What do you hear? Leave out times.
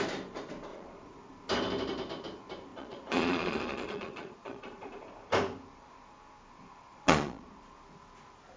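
A restored 1960 Wulff 'Regina' one-arm bandit being played, its side handle pulled again and again.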